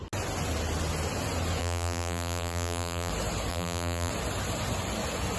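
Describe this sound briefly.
Two sharp knocks of a tennis ball struck by a racket.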